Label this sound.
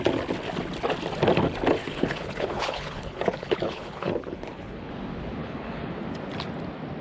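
kayak paddle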